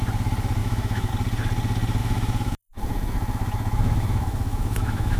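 Motorcycle engine running steadily under way. The sound cuts out completely for a moment about halfway through and comes back louder.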